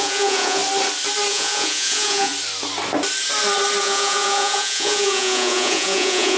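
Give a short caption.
Electric angle grinder with a sanding disc sanding pine boards: a steady high motor whine over the rasp of the disc on the wood, its pitch sagging briefly several times as the disc is pressed harder into the wood.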